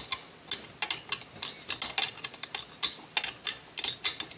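Hand driver turning down the cylinder screws on an MS440 clone chainsaw kit: rapid, irregular sharp metallic clicking, several clicks a second.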